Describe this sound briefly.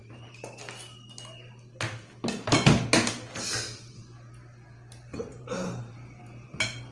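Kitchen knife knocking and tapping on a wooden cutting board while cutting needlefish, with some clatter of plates.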